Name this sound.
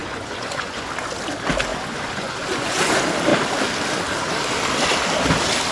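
water and wind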